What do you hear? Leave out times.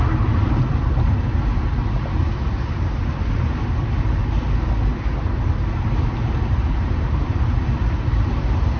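Steady low rumble of a car driving at freeway speed, tyre and engine noise heard from inside the cabin.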